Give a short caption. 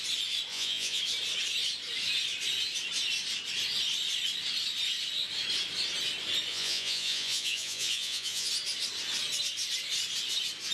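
Many budgerigars chattering and warbling together in a steady, dense chorus of fast twittering.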